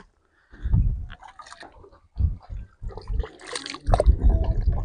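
Wet mud squelching and sucking as hands dig into it and feet wade through it, in several irregular bursts, the longest near the end.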